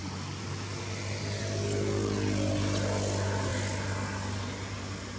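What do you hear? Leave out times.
A motor engine passing by out of view.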